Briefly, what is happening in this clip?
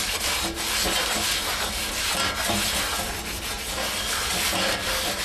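A cloth rag rubbing oil into a cast iron pan on a steel wood-stove top, a continuous scrubbing sound: the pan is being seasoned after the rust was burned off in the fire.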